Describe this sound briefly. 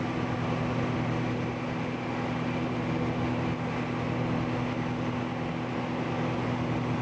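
Combine harvester fitted with a Shelbourne Reynolds RSD stripper header, running: a steady engine and machinery drone.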